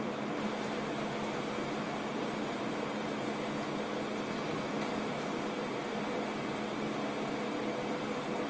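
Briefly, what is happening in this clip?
Steady hum of room air conditioning, an even whirr with a few held tones in it.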